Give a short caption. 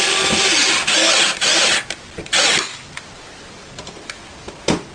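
Power drill driving screws, in two runs of its motor whine.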